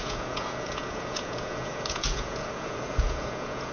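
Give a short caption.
Scattered plastic clicks and clatter from a Dell Latitude D630 keyboard being lifted out and handled.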